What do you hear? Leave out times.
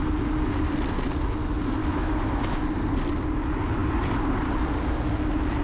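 Apollo Explore electric scooter riding at a steady speed: the motor's even, single-pitched whine over a low rumble of wind on the microphone, with occasional light clicks.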